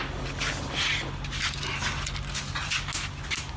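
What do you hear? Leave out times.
Scattered clicks and knocks from handling tools and pump parts on a workbench.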